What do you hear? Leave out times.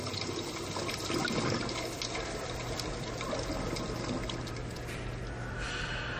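Underwater-style ambience: a steady wash of moving water with small scattered bubbling clicks and a low steady hum underneath.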